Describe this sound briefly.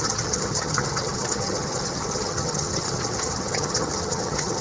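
Sliced red onions frying in oil in a cast iron skillet: a steady sizzling hiss with scattered small crackles.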